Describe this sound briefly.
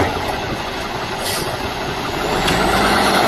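Garbage truck's diesel engine running as the automated side-loader works a curbside cart, getting louder as the truck moves closer.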